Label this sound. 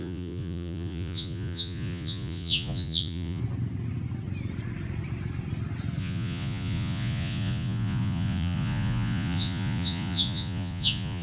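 saffron finch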